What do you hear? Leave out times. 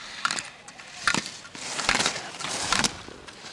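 Slalom skis scraping and carving on hard-packed snow, with a few sharp clacks typical of slalom gate poles being knocked aside.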